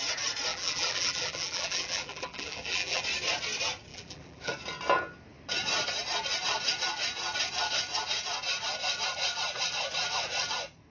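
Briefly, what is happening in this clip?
Steel shovel blade being sharpened by hand, a sharpening tool scraped in quick back-and-forth strokes along its edge.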